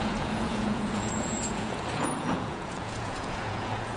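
City street traffic noise: cars running along the road with a steady low hum.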